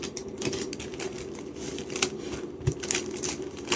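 Folded coloured paper pieces rustling and crinkling in irregular short bursts as they are handled and pressed into place on a paper star, with a soft thump about three seconds in.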